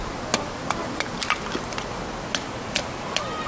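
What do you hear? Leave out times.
Firewood being split into kindling by batoning.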